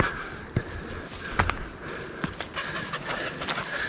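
Footsteps on a steep stone-and-grass trail, a few separate steps about a second apart, over a steady high-pitched hum.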